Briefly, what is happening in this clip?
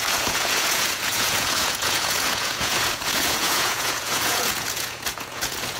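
White wrapping paper crinkling as it is handled and unwrapped by hand.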